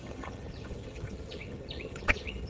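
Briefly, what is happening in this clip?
Small birds chirping: many short, quick chirps that fall in pitch, over a faint steady background hum. A few sharp clicks cut through.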